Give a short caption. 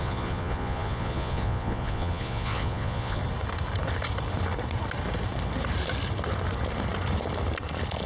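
Hockey skates on frozen pond ice.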